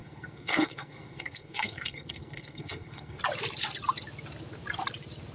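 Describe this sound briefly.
Fishing handline and tackle being handled in a small wooden outrigger boat.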